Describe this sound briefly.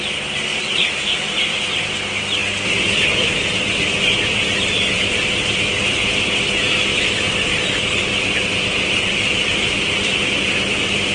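A large flock of four-week-old broiler chickens peeping and cheeping continuously, many birds at once, over the steady hum of the poultry house's ventilation fans.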